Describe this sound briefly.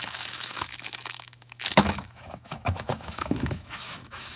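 Paper and packaging rustling and crinkling as the manual and paperwork are pulled out of a foam-lined plastic pistol case.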